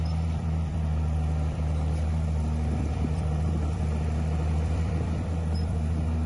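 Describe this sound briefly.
Heavy diesel engine of a Komatsu D51 bulldozer running hard while it works soil, its pitch rising and falling with the load.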